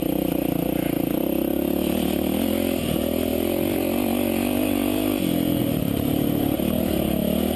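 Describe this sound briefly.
Yamaha WR450F dirt bike's single-cylinder four-stroke engine revving up and down under load as it is ridden hard, with a few sharp clacks.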